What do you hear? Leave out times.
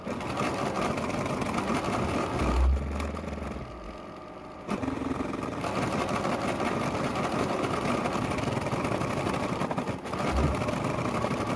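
Computerized embroidery machine stitching out lettering.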